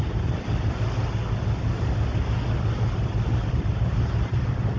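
Wind buffeting the microphone over the steady rush of foaming water along the hull of a moving passenger ferry.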